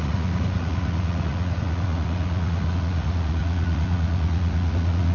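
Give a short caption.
The truck's freshened-up 350 small-block V8, fitted with an Edelbrock carburetor, idling steadily.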